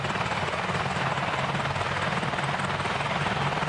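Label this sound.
helicopter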